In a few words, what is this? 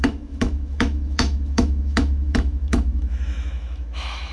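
knocking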